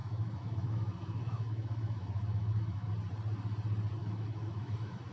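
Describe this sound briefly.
Hot air rework station blowing steadily, a low even rumble, while a replacement capacitor is reflowed onto a phone motherboard.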